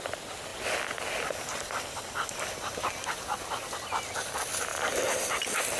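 A working bird dog panting fast, about four quick breaths a second.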